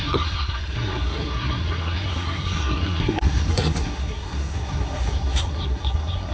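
Steady low rumble of wind buffeting a phone microphone outdoors, with scattered handling knocks and the brush of leaves as the phone moves through a shrub. About five seconds in, a small bird chirps five quick times.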